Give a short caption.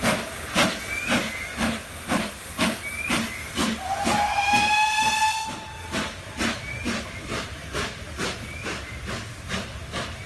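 GWR Castle class 4-6-0 steam locomotive No. 7029 Clun Castle chuffing past under power.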